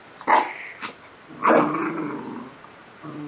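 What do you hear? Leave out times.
Puppy barking at its own reflection in a mirror.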